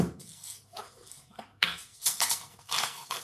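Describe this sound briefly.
Hand-twisted salt and pepper grinders grinding in runs of short, gritty rasping bursts, one grinder after the other.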